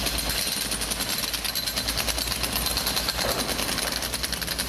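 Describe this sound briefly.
Pneumatic jackhammer chipping apart an old brick wall: rapid, steady hammering.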